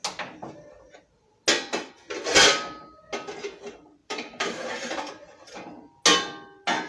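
Kitchen pots and dishes being handled on a counter: a string of sharp metal knocks and clatters, the loudest about two and a half seconds in, leaving a short ring.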